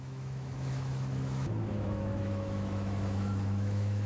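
Jet ski engine running under way, with water spray hissing past the hull. About two seconds in, the engine note shifts abruptly to a different pitch and gets slightly louder.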